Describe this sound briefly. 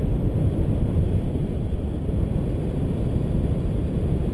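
Airflow of a paraglider in flight rushing over the microphone: a steady low rumble of wind.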